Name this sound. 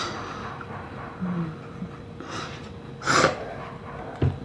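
breathing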